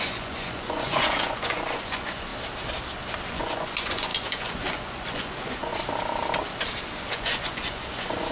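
Stiff cardstock box panels being handled and pressed into place: light rustles and small taps of card against the mat. Several short stretches of a low buzzing hum come and go through it.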